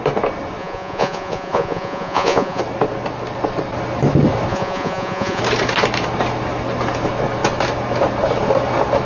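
Screws being turned out of the plastic casing of a Roland TR-505 drum machine and the case being lifted apart and handled: scattered sharp clicks, taps and plastic rattles, with a duller knock about four and a half seconds in.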